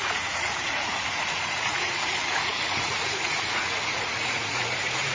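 Park fountain jets splashing steadily into a stone basin, a constant rush of falling water.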